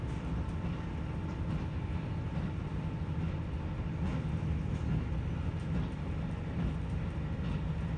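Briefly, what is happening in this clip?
KiHa 75 diesel railcar running steadily, heard from inside the carriage: a continuous engine and transmission drone with wheel-on-rail noise.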